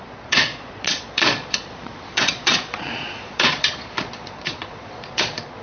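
A screwdriver levering the shift drum's star wheel in an Apollo RFZ 125 pit bike's open gearbox, making about a dozen sharp, irregular metallic clicks. The star wheel won't turn far enough to engage the gears, the sign of a transmission damaged inside its casing.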